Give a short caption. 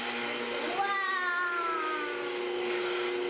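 Milking machine running as the milker unit is put on a cow: a steady vacuum hum and hiss from the pump and open teat cups.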